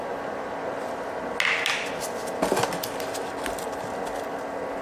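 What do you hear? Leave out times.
A silicone spatula stirring baking soda into molten caramelized sugar in a frying pan for dalgona, with sharp clicks of the spatula against the pan.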